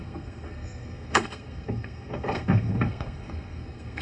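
A sharp click a little over a second in, then a few softer knocks and low thumps: tools and wood being handled at a wooden cabinet as the work of pulling brad nails gets under way.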